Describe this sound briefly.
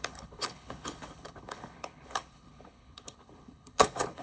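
Cardboard box being handled while a utility knife cuts through its tape seals: scattered sharp clicks and taps.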